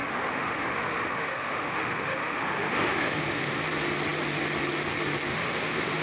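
Countertop electric blender running steadily, pureeing red chilies and garlic in lime juice into a chili sauce; the sound brightens slightly about two and a half seconds in.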